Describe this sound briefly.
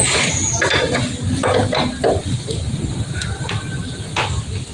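Metal spanner clicking and knocking against a motorcycle brake caliper's bleed screw while the screw is worked loose.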